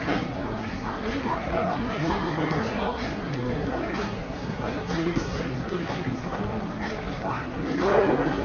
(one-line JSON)
{"title": "University of Colorado Boulder, Regent Drive, Boulder, CO, USA - Game room and Bowling room", "date": "2013-02-01 17:00:00", "description": "There are many different sound in here", "latitude": "40.01", "longitude": "-105.27", "altitude": "1660", "timezone": "America/Denver"}